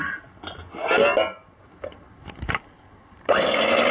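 A few clinks and knocks of metal beaters against a stainless steel bowl, then about three and a half seconds in an electric hand mixer switches on and runs steadily, its beaters whisking egg whites in the steel bowl; the motor's pitch rises a little as it comes up to speed.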